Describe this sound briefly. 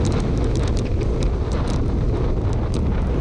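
Wind buffeting the microphone of a handlebar-mounted camera on a bicycle descending at speed.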